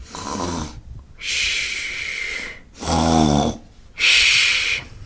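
Comic snoring, twice over: each time a short, low, rattling snore followed by a long hissing out-breath.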